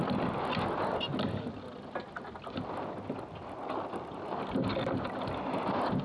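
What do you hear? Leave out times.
Water sloshing and lapping against a small sailboat's hull as it drifts slowly, with sharp knocks and rattles from the boat's fittings and rigging several times.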